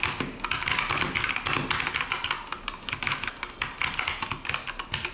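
Fast typing on a Keychron K2 V2 wireless mechanical keyboard with brown Gateron tactile switches: a dense, steady run of keystroke clacks.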